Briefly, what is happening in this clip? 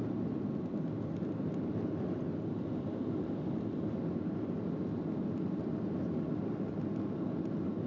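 Cabin noise inside a Boeing 737-700 climbing out after takeoff: a steady low rumble of its CFM56-7B turbofans and the airflow over the fuselage, unchanging throughout.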